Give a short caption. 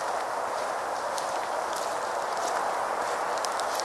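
Footsteps walking on a hard path, a scatter of faint clicks over a steady hiss.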